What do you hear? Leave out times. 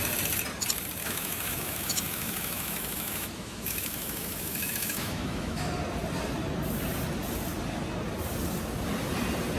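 Factory assembly-floor din: steady machinery noise with occasional clanks of metal and tools, and indistinct voices.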